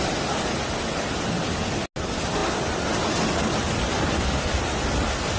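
Sea waves surging and washing over shoreline rocks: a steady rush of surf and foaming water. The sound cuts out for a split second about one and a half seconds in.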